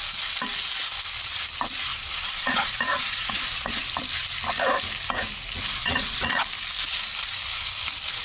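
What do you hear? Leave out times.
Food frying in a wok: hot oil sizzling while a metal spatula scrapes and taps the pan, stir-frying pork with fingerroot, chillies and kaffir lime leaves.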